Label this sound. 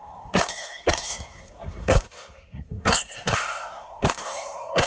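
gunshots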